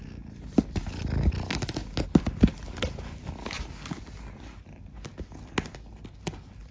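A kitten scrambling about in a nylon fabric bag: rustling and scratching of paws on the fabric with scattered sharp clicks, busiest in the first three seconds and with two more clicks near the end.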